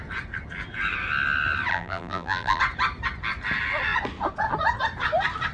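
Chickens clucking rapidly and excitedly, with one longer drawn-out call about a second in.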